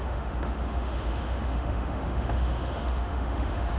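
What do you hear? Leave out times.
Steady outdoor street background noise with a strong low rumble.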